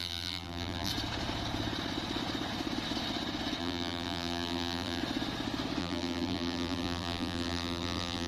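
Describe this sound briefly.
Homemade circular sawbench ripping a log lengthwise, its motor running steadily under load while the large blade cuts along the grain. The sound changes abruptly a couple of times.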